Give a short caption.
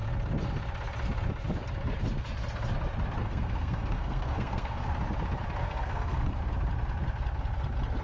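Small farm tractor's engine running steadily as it drags a rear ripper shank through the roots of a tree stump.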